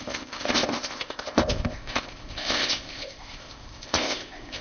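Plastic bottles, drink cans and small boxes swept off a glass-topped table and the metal-framed table tipped over: a string of clattering knocks and rattles, the loudest about four seconds in.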